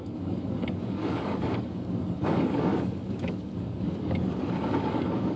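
Heavy rain beating on a car's windshield and roof, heard inside the moving car over a steady low engine and road rumble, with scattered sharp ticks of drops.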